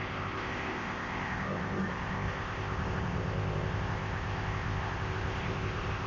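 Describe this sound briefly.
John Deere 4066R compact tractor's diesel engine running steadily as the tractor drives up.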